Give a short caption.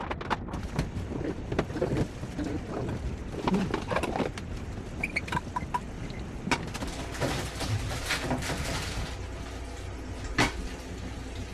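A pot and a frying pan being handled on a stovetop: a string of irregular knocks, clinks and clatter over a steady low hum.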